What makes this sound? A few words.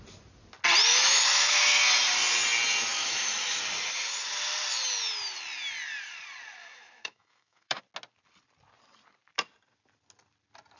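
mitre saw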